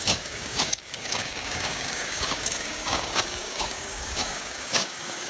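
Traxxas TRX-4 RC crawler running off-road: a steady hiss with a faint hum under it, broken by frequent sharp knocks and crunches, about one or two a second.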